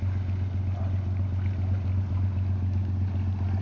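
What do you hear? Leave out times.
Barge's diesel engine running with a steady low drone while it manoeuvres to turn round.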